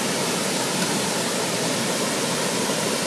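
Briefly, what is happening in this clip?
Steady rushing of a wide 15-foot waterfall pouring into the pool below, with no breaks.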